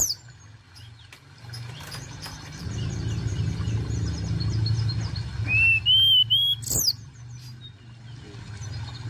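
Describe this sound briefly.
Hill blue flycatcher (tledekan gunung) singing.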